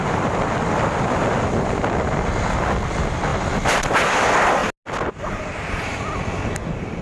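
Wind buffeting the microphone of a camera on a moving scooter: a loud, steady rumbling rush, with the scooter's running drowned beneath it. The sound cuts out for a split second about five seconds in, then picks up again.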